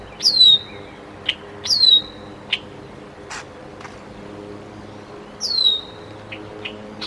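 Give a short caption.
Red-winged blackbird giving a thin, high, downslurred whistle about twenty times, in irregular bouts: its mobbing alarm at the young bald eagle. Scattered faint clicks sound underneath.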